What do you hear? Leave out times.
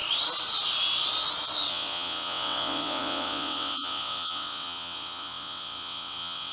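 Syma X5UW quadcopter's small coreless motors and propellers whining.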